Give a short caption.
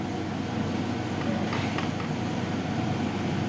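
Curry bubbling in a steel pan over the steady rush of a commercial gas burner flame. A steel ladle knocks and scrapes against the pan now and then as it is stirred.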